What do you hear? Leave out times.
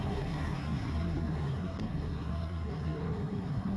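Wind buffeting the microphone of a Garmin VIRB action camera on a bicycle coasting downhill, a steady low rumble. Three brief, fainter swells rise over it.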